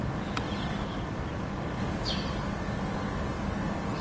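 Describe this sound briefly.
Birds calling.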